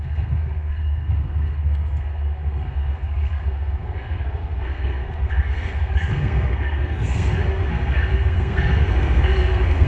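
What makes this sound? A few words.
freight train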